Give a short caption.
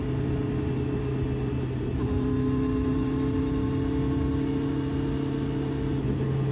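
Honda CBR650F's inline-four engine under way.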